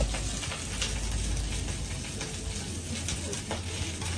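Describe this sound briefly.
Green vegetables sizzling in a frying pan over medium heat, with scattered light clicks from stirring with chopsticks.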